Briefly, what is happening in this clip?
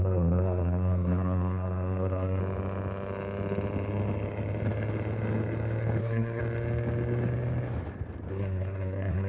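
Blue Bird bus engine accelerating through the gears. The pitch climbs steadily in each gear and drops at each shift.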